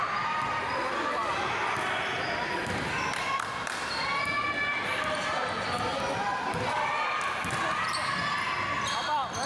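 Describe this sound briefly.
Youth basketball game in a gymnasium: a basketball bouncing on the hardwood court amid players' and onlookers' voices, echoing in the large hall.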